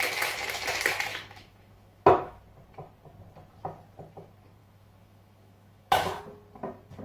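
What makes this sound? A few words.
cocktail shaker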